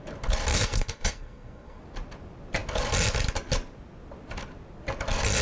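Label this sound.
mechanical calculator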